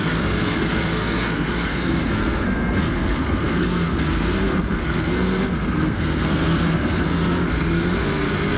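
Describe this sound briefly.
Street stock race car's engine heard from inside the cockpit, running hard, its pitch rising and falling over and over as the car lifts off for the turns and accelerates down the straights.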